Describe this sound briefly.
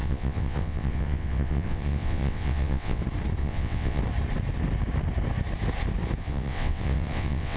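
Kawasaki Ninja 400 parallel-twin motorcycle cruising at steady road speed. The engine and road and wind noise blend into a loud, even, low rumble.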